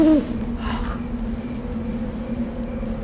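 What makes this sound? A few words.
owl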